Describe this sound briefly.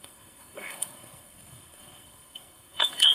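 Glass clinking as buried bottles are struck while raking through an old bottle dump: a few sharp clinks with a bright ring.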